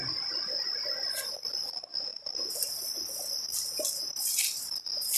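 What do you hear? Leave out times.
Insects chirring in a single steady, high-pitched tone, with brief rustles and knocks from movement through the undergrowth.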